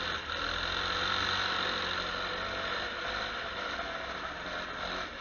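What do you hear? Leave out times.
Go-kart engine running hard, its pitch rising and falling again and again as the kart accelerates and lifts off around the corners of a wet track.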